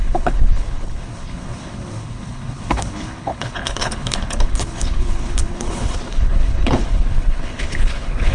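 Clicks, taps and knocks of handling: an MDF disc set onto a PVC pipe, then a cordless impact driver driving a screw into the disc, with a dense run of rapid clicks about three and a half seconds in.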